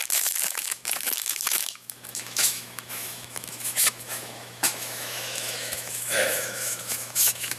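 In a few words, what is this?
booster pack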